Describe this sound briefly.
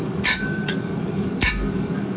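Blacksmith's hammer blows on a red-hot mild steel bar over an anvil: a quick cluster of strikes.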